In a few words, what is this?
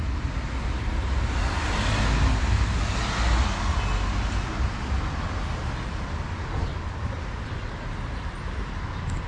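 traffic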